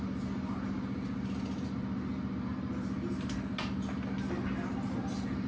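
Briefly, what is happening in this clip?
Kitchen knife slicing peeled raw potatoes, a few sharp clicks as the blade cuts through, over a steady low hum.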